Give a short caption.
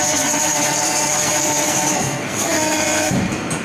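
Kawaguchi KM360 servo-driven hydraulic injection molding machine running: whining tones from the servo pump drive that shift and glide in pitch as it moves through its stages.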